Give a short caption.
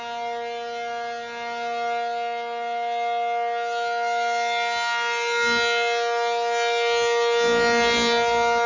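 P-50 outdoor warning siren finishing its wind-up.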